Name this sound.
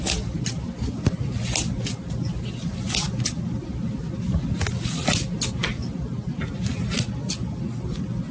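kinetic sand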